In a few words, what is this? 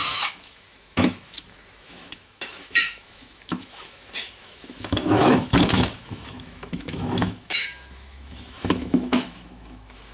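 cordless drill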